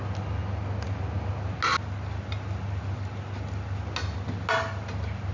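A few sharp metallic clicks and clinks of tongs knocking against a metal loaf pan while it is greased with butter: single knocks about three seconds apart, the middle one ringing briefly, then a quick cluster near the end. A steady low hum runs underneath.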